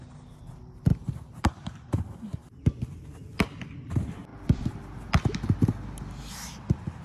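Footballs being struck and thudding on a pitch: about a dozen sharp, separate knocks, roughly one a second. A short falling cry comes near the end.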